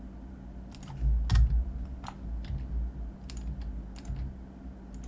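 Computer keyboard keys tapped in scattered, irregular clicks, a few at a time, over a low steady hum, with a dull low bump about a second in.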